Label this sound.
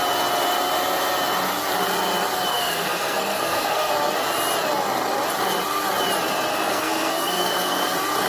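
chainsaw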